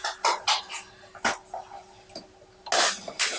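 Small cardboard box being handled and opened by hand: scattered light clicks and scrapes of card, with two louder scuffs near the end.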